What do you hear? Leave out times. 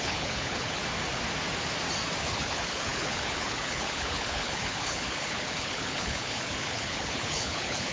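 Steady rushing noise of ocean surf, with a few faint high chirps scattered through it.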